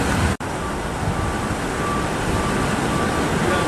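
Steady roadside traffic noise with a low rumble. It cuts out for an instant about half a second in. Afterwards a faint high beep repeats on and off.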